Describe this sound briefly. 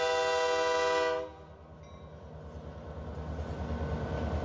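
Freight diesel locomotive's multi-chime air horn blowing the grade-crossing signal.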